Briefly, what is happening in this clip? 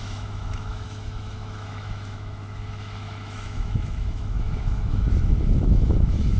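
Farm machinery engines running steadily, from the tractor carrying the microphone and the Bizon combine harvester working ahead, with wind rumbling on the microphone.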